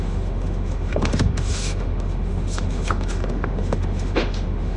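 Tarot cards being shuffled and laid down on a tabletop: light taps and card flicks, with a brief papery rustle about a second in, over a steady low hum.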